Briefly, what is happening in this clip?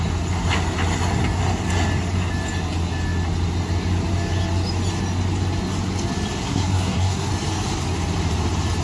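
Heavy diesel engines of a wheel loader and dump trucks running under load as rock fill is pushed.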